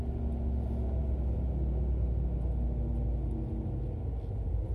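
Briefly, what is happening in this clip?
Nash Metropolitan's small four-cylinder engine running under way, heard from inside the cabin with road rumble; the engine pitch rises and falls as the car speeds up and slows.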